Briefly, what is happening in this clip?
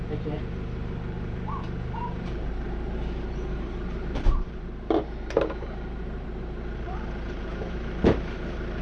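Scattered knocks and clunks of objects in a garage being moved and handled during a search.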